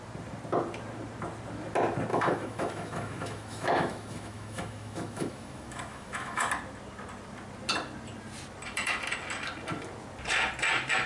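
A wooden mounting plate knocked against a board as it is slid onto bolts, then steel washers and nuts clinking and scraping as they are fitted onto the bolts by hand. A quick run of sharp metallic clicks comes near the end.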